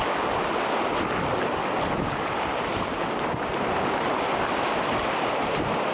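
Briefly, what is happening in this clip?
Small Lake Michigan waves washing over a stony shore, a steady hiss.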